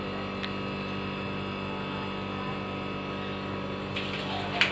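Steady electrical hum, with a faint scuffle and a short click near the end.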